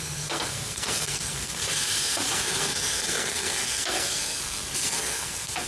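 Marinated skirt steaks sizzling over charcoal as they are flipped with metal tongs, with about five sharp clicks of the tongs. The sizzle swells about one and a half seconds in and fades a little before the end.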